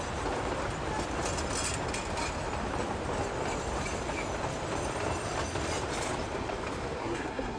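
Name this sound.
steam train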